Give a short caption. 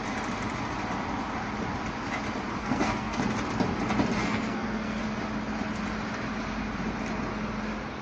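Garbage truck running with its compactor working, a steady hum under it, and knocks and clatters as bulky waste is thrown in and crushed.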